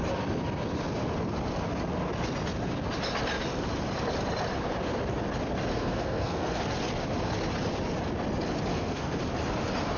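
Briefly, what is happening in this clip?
Tatra tram running along its track.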